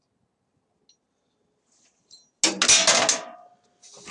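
Loud clatter of metal parts about two and a half seconds in, lasting about a second with a short ringing tail, then a quieter rattle near the end.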